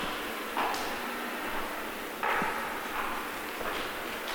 A recording made while learning about using a stereo shotgun microphone. I climbed up 4 flights of stairs in the Glass tank and took the lift back down. liked the echo in the stairwell and the sense of volume of the spaces.
United Kingdom, European Union, 11 July 2013, 11:00